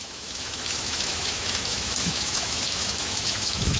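Heavy rain pouring down in a downpour, a steady hiss with many separate drops striking close by; it grows louder about half a second in. A short low thump comes near the end.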